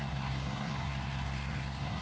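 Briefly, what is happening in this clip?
Kubota L4508 tractor's diesel engine running steadily while pulling a tillage implement through the soil.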